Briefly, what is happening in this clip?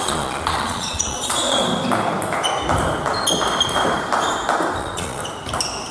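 Table tennis ball clicking off the bats and table in a rally, with short high squeaks and murmur in the background.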